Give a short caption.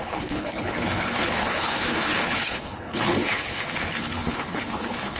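Jianbing batter topped with egg sizzling steadily on an electric pancake pan as the egg cooks through, with scattered clicks and a few louder knocks from handling the pan.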